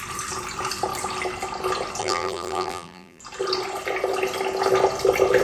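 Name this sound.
pouring liquid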